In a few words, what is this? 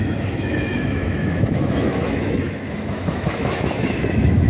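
freight train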